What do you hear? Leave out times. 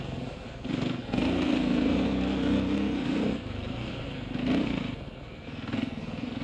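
KTM enduro motorcycle engine revving up and easing off again and again as it is ridden around a dirt motocross track, heard close up from on board. Its pitch rises and falls with the throttle, with brief lulls between bursts.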